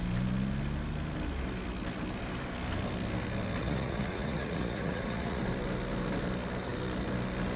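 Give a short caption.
Bicycle-powered cotton candy machine spinning, a steady mechanical whirring hum.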